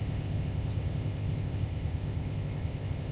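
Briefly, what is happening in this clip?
A steady low hum with a faint hiss over it, unchanging.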